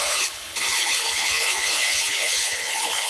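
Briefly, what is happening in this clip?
Electric angle grinder cutting into a rusty steel bar, a loud whine and grinding hiss whose pitch sags and rises as the disc bites.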